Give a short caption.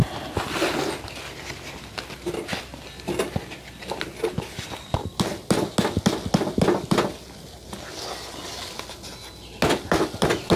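Knocks on a black plastic plant pot held on its side, working a root-bound bird's nest fern loose.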